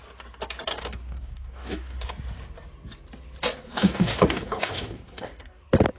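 Aluminium cylinder head of a GM 5.3 LS V8 being worked loose and lifted off the engine block: irregular metal clunks, knocks and scrapes, loudest about three and a half seconds in as the head comes free.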